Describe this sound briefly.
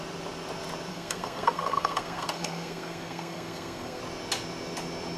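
JG Aurora 3D printer's motors whirring as it runs its filament-loading routine.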